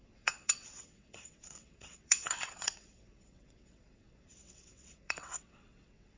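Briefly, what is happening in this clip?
A metal measuring spoon clinking against a ceramic bowl as spices are measured in and mixed: about fifteen sharp, irregular taps.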